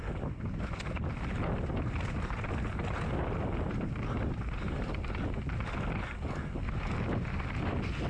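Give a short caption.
Mountain bike ridden fast down a rough dirt trail: wind rushing over the camera microphone over the rolling of the tyres, with a steady stream of knocks and rattles as the bike hits roots and rocks.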